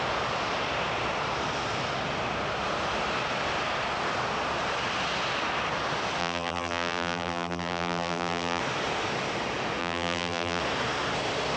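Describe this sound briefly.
Airbus A380's four Rolls-Royce Trent 900 turbofan engines running at taxi power, a steady loud jet rush as the airliner taxis slowly.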